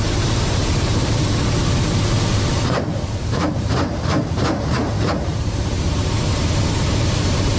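Ka-52 attack helicopter cockpit noise: a loud, steady rumble from the rotors and engines with hiss over it. From about two and a half seconds in, a quick, uneven string of about nine sharp bangs over two and a half seconds, typical of the helicopter's weapons firing.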